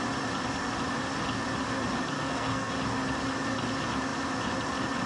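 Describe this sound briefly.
Countertop blender running steadily at one speed, mixing cake batter made from a boxed cake mix.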